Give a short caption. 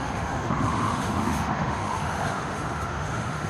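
Shallow stream water sloshing and splashing around bare legs as a person wades through it, over the steady sound of the running stream. Several sharper splashes stand out.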